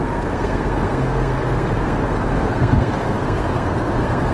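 Steady road noise and engine rumble of a car driving, an even low rumble without change.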